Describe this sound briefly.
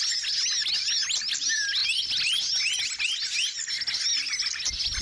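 Bird-lure recording of small songbirds in a noisy, agitated chorus, built around common iora (cipoh) calls.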